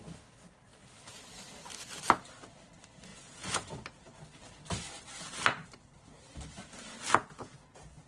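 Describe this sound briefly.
A kitchen knife slicing myoga ginger on a wooden cutting board.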